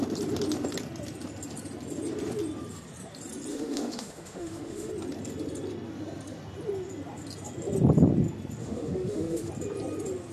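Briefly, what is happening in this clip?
Domestic pigeon cooing over and over in a steady run of low warbling coos.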